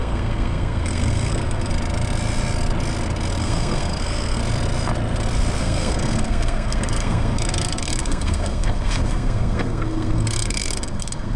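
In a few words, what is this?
fishing reel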